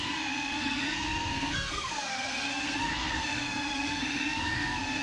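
GEPRC Cinelog 35 ducted cinewhoop drone's motors and propellers giving a steady buzzing whine. The pitch wavers with the throttle and surges up and back down sharply about two seconds in.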